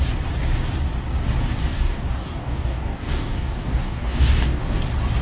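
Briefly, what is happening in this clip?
Hurricane Helene's eyewall winds making a loud, continuous roar, with heavy wind buffeting on the microphone as gusts swell and ease.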